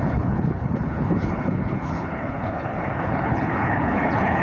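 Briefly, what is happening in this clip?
Airbus A320-214's CFM56 turbofan engines on final approach: a steady jet rumble with a thin high fan whine that drifts slightly lower in pitch as the airliner comes closer.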